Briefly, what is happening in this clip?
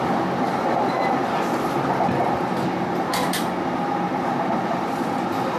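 Interior running noise of an E233-1000 series electric train, heard inside motor car MoHa E233-1226: a steady hum from the traction motors and inverter over the rolling of wheels on rail.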